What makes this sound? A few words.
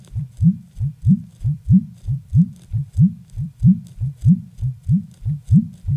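thumping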